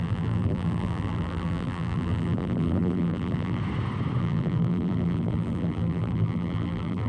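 Jet airliner engines rumbling steadily, with wind on the microphone. A short sharp click near the end.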